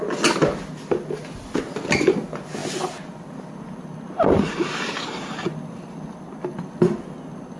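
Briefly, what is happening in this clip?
A rigid cardboard box being handled on a tabletop and its lid taken off: scattered light taps, knocks and scrapes of cardboard.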